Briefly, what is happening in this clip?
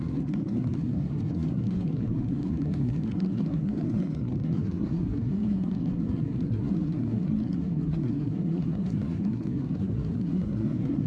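Steady, loud, low cabin noise inside a Boeing 737-800 climbing out after takeoff: its CFM56-7B turbofans at climb power together with airflow over the fuselage, even throughout.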